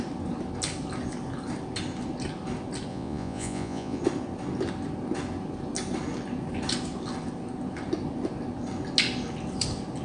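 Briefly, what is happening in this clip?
Fruit skin being peeled by hand and the fruit being eaten: scattered small clicks and crackles.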